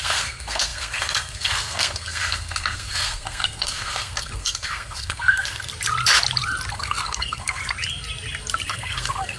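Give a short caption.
Palm nut pulp squeezed and worked by hand in a perforated aluminium pot, the extracted palm fruit juice dripping and trickling through the holes into a plastic bowl, wet squelches mixed with drips.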